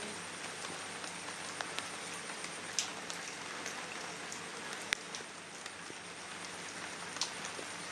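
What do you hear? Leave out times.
Light rain falling steadily on standing floodwater and broad banana leaves, a constant hiss with scattered drips.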